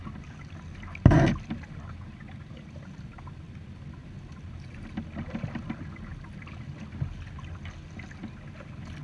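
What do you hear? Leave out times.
Kayak being paddled: paddle strokes and water moving along the hull over a steady low rumble.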